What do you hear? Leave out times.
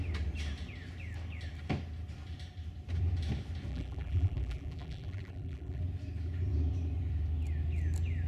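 Songbirds calling in quick runs of short down-slurred chirps, over a few sharp knocks.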